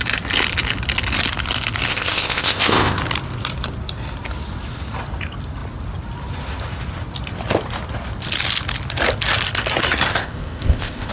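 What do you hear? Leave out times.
Plastic fruit snack wrappers crinkling and tearing, with chewing and small mouth clicks in between.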